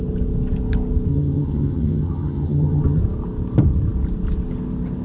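A steady low motor hum made of several even tones, with a brief rustle of handling near the middle and one sharp click about two-thirds of the way through.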